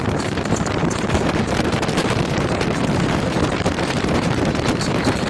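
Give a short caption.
Wind buffeting the microphone of a phone filming from a moving car, over the steady rush of the car's road noise.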